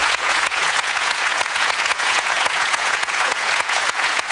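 Studio audience clapping: steady applause of many hands.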